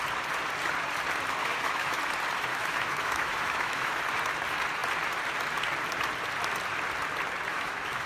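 Large audience applauding: dense, steady clapping that begins to die away at the end.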